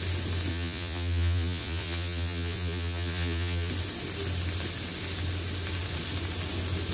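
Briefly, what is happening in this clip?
Steady sizzle of food frying in oil, with a few faint pops, over a low steady hum.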